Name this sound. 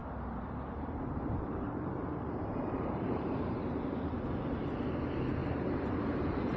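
road traffic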